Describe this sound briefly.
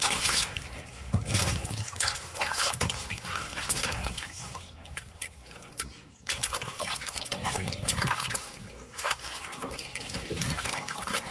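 Hands splashing and rubbing sweet potatoes and banana leaves in a metal basin of water, with water trickling and dripping and scattered knocks against the basin.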